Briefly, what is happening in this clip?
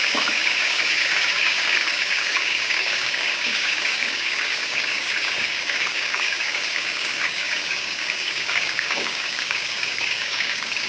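Chicken pieces deep-frying in hot oil in a wok.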